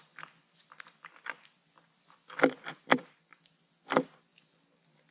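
White-throated Sparrow and Fox Sparrow foraging on the ground in dry leaves and seed close to the microphone. Their pecking and scratching make scattered light clicks and crunches, with three louder ones in the middle.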